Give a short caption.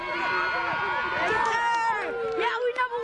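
A group of young football players chanting and yelling together in long held shouts.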